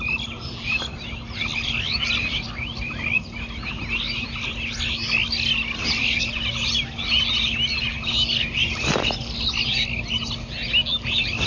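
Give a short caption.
Many small birds chirping continuously over a faint steady low hum, with a handful of sharp knocks from a hoe chopping into clay soil.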